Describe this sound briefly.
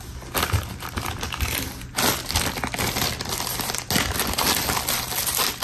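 Thin clear plastic packaging crinkling and rustling in irregular bursts as sunglasses are unwrapped from a plastic bag, with a few light clicks.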